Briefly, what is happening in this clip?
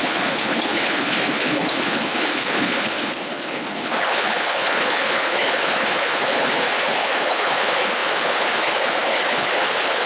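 Steady rushing of a stream.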